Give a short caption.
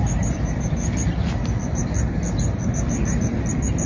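Insects chirping in a fast, evenly repeated high-pitched pulse over a steady low rumble, with a few faint bird chirps.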